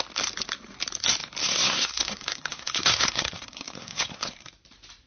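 Plastic wrapper of a 2019 Topps Gallery value rack pack crinkling and tearing as it is opened by hand. Loudest about one and a half seconds in, then dies away about four and a half seconds in.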